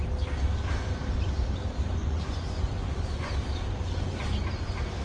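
Steady low rumble of traffic on the elevated roadway overhead, with scattered short, high chirps on top.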